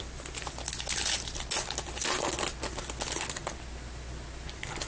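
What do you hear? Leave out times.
Foil wrappers of 2021 Panini Contenders football card packs crinkling and tearing as they are ripped open by hand, in irregular bursts of crackle.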